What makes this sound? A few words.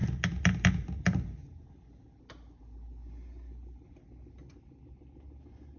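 wooden spoon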